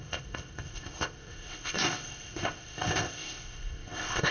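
Clicks and knocks of a sandwich toaster's ribbed grill plates and hinged lid being handled: one sharp knock about one and a half seconds in, then a few softer ones.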